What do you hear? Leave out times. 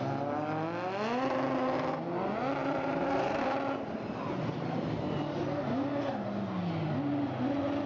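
Several Formula 2 single-seaters' 1.8-litre turbocharged four-cylinder engines revving as the cars stream past one after another, the pitch repeatedly climbing through the gears and dropping as each car goes by, with engines overlapping throughout.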